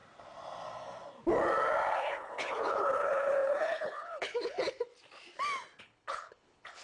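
A person making loud, rough retching and burp-like vocal noises in a comic imitation of a constipated tiger, starting about one and a half seconds in, with a few short pitch swoops around the middle.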